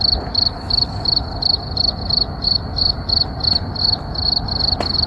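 A cricket chirping in a steady rhythm, about three short high chirps a second, over a faint low rumble. A single sharp click comes near the end.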